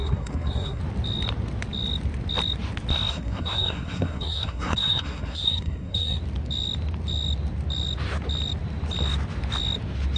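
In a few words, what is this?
cricket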